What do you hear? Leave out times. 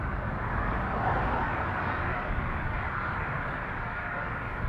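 Steady outdoor background noise.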